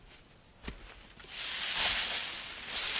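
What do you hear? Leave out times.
Dry palm frond rustling and crackling as it is picked up and swung about, its dry leaflets scraping.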